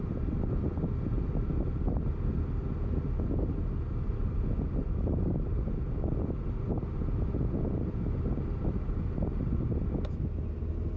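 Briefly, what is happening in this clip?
An engine running steadily throughout.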